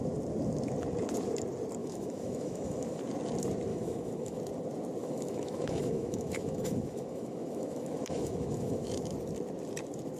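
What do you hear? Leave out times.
Longboard wheels rolling steadily over smooth tarmac: a continuous rumble with scattered sharp clicks and ticks.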